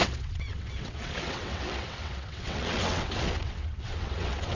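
Empty woven polypropylene big bag flopping down onto a wooden trailer bed, then crackling and rustling as it is folded by hand, over a tractor engine idling steadily.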